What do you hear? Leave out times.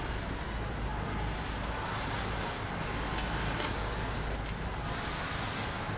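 Siruba industrial sewing machine running as fabric is fed through it, over a steady machine hum with a few light clicks.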